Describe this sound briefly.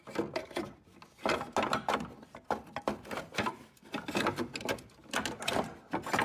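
Plastic rear timing-belt cover being worked by hand out of a small car engine's timing end.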